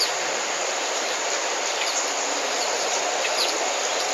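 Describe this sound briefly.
Steady outdoor insect chorus of crickets.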